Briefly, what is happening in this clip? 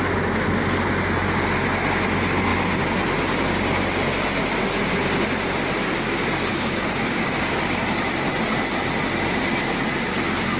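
Multicrop basket thresher and the engine driving it running at a steady speed, a constant mechanical hum with a hiss of material passing through, while threshing wet green moong (mung bean) plants.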